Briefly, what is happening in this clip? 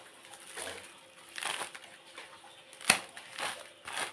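Thin clear plastic bags rustling and crinkling as they are handled, opened and filled.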